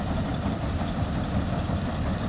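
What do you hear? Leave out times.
Engine of a Standard combine harvester running steadily as the machine cuts standing paddy, growing gradually louder as it comes closer.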